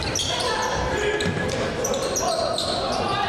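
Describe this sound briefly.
Court sound of a live basketball game in a large, echoing hall: a basketball bouncing on a hardwood floor and players' voices calling out.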